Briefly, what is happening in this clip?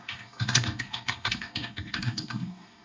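Typing on a computer keyboard: quick runs of key clicks separated by pauses.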